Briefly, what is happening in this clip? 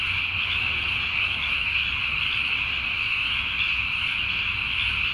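Steady night chorus of small calling animals: an even, high-pitched drone with no breaks or pauses.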